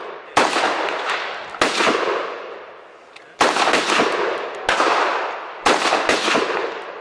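AR-15-style rifle fired as single shots: six shots at irregular intervals, the last two close together. Each shot has a long echoing tail.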